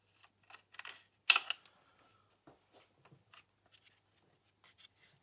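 Scattered small metallic clicks and scrapes of a 10 mm spanner being worked on the fuel rail bolts of a BMW E46's M54 engine, with one sharper, louder click about one and a half seconds in.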